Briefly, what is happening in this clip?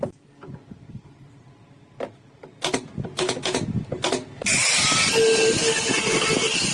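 A series of sharp clicks and knocks, some in quick clusters.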